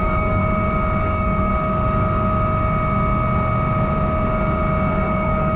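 AW139 twin-turbine helicopter heard from inside the cockpit at takeoff power, climbing away after the takeoff decision point. A steady, even din of rotors and engines carries a constant high whine.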